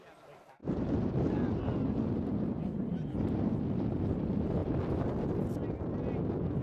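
Wind buffeting the microphone: a loud, even rumbling rush that starts suddenly about half a second in and eases near the end, with faint voices under it.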